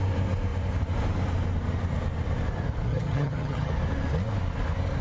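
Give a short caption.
Motorcycle engine running at steady revs while riding, a constant low engine note with road noise.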